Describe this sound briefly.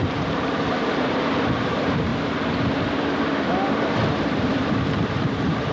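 A small tour boat's engine running steadily under wind and sea noise, with faint voices.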